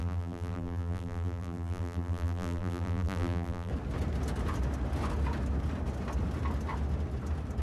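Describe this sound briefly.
Car driving: a steady low rumble of engine and road noise, with a few short faint notes over it.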